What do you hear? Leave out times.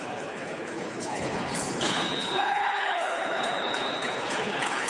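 Fencing bout in an echoing sports hall. Background voices run throughout.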